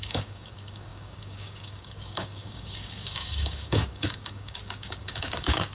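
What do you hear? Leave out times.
A paper print being slowly peeled off a paint-covered gel printing plate: faint crackling clicks as the paper lifts away from the tacky paint.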